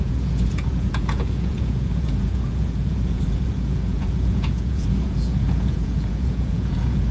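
Steady low rumble and hum inside a Shinkansen passenger car, the train barely moving, with a few faint clicks.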